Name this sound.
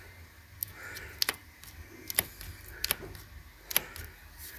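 brake jaws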